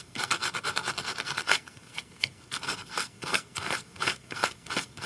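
A small cut metal piece being smoothed by hand, quick back-and-forth rasping strokes against its edge, fast at first and then about three strokes a second. The cut edges are being deburred so they are smooth.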